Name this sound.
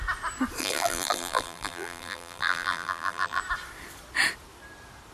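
crow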